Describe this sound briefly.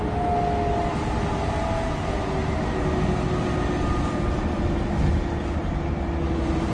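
Cabin ride noise of a 2021 Nova LFS diesel transit bus under way: the Cummins L9 engine and ZF EcoLife six-speed automatic running.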